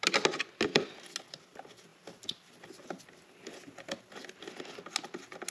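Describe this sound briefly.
Irregular clicks, taps and scrapes of hand tool work on a metal electrical box: a screwdriver is picked up off the bench and turns a terminal screw down onto a heavy copper wire.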